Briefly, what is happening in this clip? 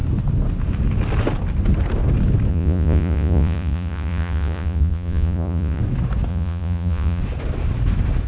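Heavy wind buffeting the action camera's microphone as a mountain bike descends fast, mixed with the low noise of tyres rolling over snow and bare ground.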